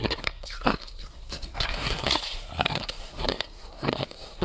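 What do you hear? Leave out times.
A person biting and chewing a packed lump of crushed ice, close up.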